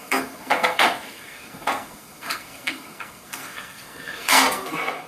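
Stamped-metal motherboard I/O shield being pressed and snapped into the rear cutout of a steel PC case: a run of light clicks and taps, the loudest near the end.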